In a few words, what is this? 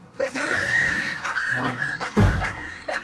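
wardrobe door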